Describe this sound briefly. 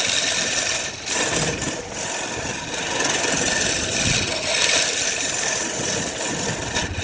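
Wood lathe spinning a glued-up wooden blank while a hand-held turning tool cuts into it. The result is a steady, rough scraping hiss of the cut over the running lathe, which dips briefly a few times.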